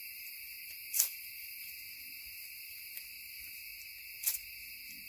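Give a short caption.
Crickets trilling steadily, with a handful of short sharp clicks and pops.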